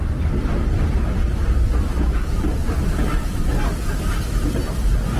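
Heritage passenger train rolling past close by along a station platform, a tank locomotive followed by its coaches. There is a steady low rumble, and the wheels clatter irregularly over the rail joints.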